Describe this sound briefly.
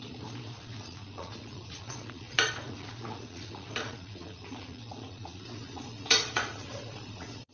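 Kofta curry cooking in a metal pot: thick masala gravy simmering under a steady low hum, with a few sharp taps or pops.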